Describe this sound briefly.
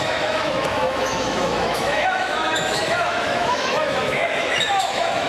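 Basketball game sounds in a gym: a ball bouncing on the hardwood floor under indistinct shouting and chatter from players and spectators, echoing in the large hall.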